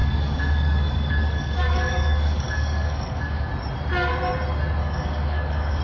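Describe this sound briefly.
Approaching train sounding its horn in a series of blasts, the last one the longest, over a low rumble.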